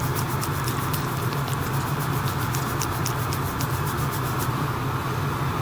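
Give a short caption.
Domestic cat purring steadily while its chin is scratched.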